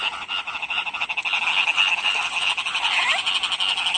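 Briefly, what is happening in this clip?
Chorus of many field frogs calling together after heavy rain, a dense, steady chattering mass of calls.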